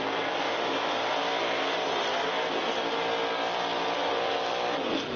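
Drag car's engine held at high revs during a burnout, with the rear tyres spinning. About four and a half seconds in, the revs fall away and rise again.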